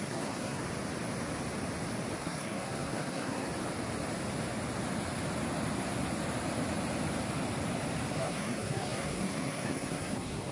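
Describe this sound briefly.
Steady rushing of water pouring over rock cascades of a waterfall.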